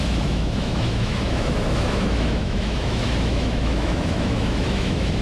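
Steady wind buffeting the microphone, over water washing against the bow of a fishing boat at sea.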